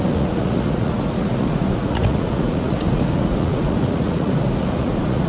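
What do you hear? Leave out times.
Steady rush of flowing river water.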